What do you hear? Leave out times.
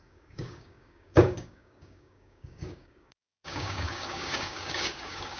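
Tap water running into a stainless-steel sink while gonggong sea snails (dog conch) are rinsed in a metal strainer and pot.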